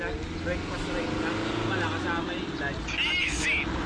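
Motorcycle engine running steadily, with people's voices talking over it.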